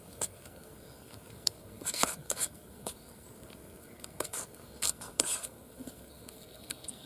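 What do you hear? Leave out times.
Spoon scraping and clinking against the inside of a metal mug as noodles are stirred: scattered short scrapes and taps, several in quick clusters, with quiet gaps between.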